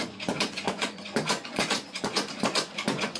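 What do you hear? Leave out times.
Leather speed bag being punched in a fast, steady rhythm, a rapid unbroken run of sharp thuds as the bag rebounds, starting suddenly.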